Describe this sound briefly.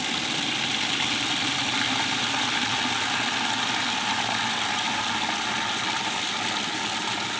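Tap water gushing at full flow into a plastic bucket.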